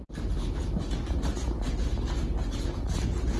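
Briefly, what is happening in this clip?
Two Cavalier King Charles Spaniel puppies licking and nosing at a food dish on the floor, heard as faint, irregular clicks and scrapes.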